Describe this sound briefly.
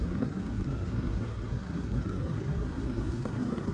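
Steady low rumble of road vehicles idling, held at the lowered level-crossing barriers.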